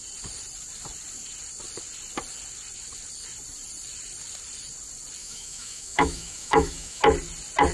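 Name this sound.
wood striking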